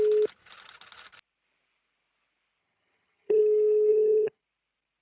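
Telephone ringback tone on a call: a steady low beep about a second long, heard as one ends just after the start and another comes about three seconds in. It means the called number is ringing and nobody has answered yet. Crackling line noise runs under the first beep and stops after about a second and a half.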